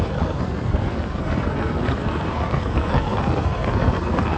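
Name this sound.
vehicle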